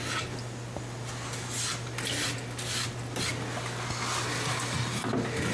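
Hand tool scraping and rubbing inside a sump pump pit crusted with calcified mineral deposits: quiet, irregular scraping strokes.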